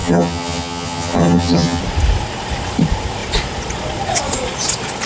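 Knife and squid knocking and scraping on a cutting board as fresh squid is cleaned and cut: about four short sharp knocks in the first three seconds, then lighter clicks, over a steady low hum.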